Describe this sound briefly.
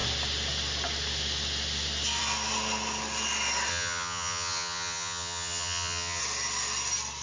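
A few sharp knocks.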